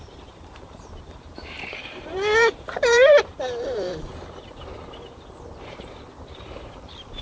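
Two loud animal calls, each about half a second long, rising then falling in pitch, about two and two and a half seconds in. A fainter, falling call follows.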